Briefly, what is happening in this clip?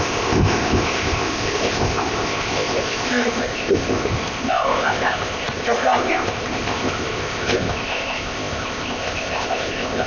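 Steady splashing of water polo players swimming and thrashing in a pool.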